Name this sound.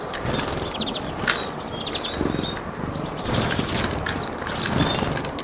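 songbird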